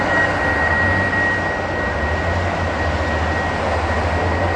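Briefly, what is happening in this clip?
Diesel construction machinery at work: a wheeled excavator digging soil, with dump truck and loader engines running, under a steady high whine.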